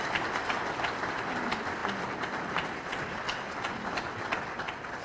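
Audience applauding, many pairs of hands clapping together, thinning out near the end.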